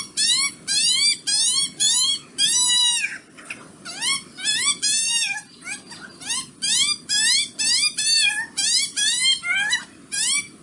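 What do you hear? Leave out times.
Juvenile Australian magpie begging for food.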